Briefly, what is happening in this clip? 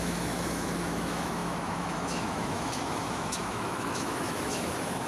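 City bus driving past close by.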